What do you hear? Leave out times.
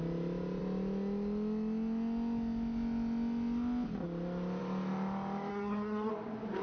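Sports car engines accelerating, heard from inside an open-top convertible.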